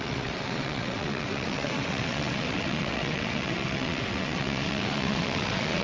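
Water gushing out under an opened dam spillway gate (shutter), a loud, steady rush of discharging water that grows slightly louder.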